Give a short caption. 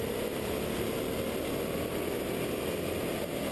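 Go-kart engine heard on board at full race pace, its pitch rising on each straight and dropping as the driver lifts for the corners, over and over.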